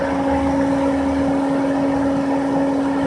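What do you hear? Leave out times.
Bobcat compact track loader's diesel engine running at high revs.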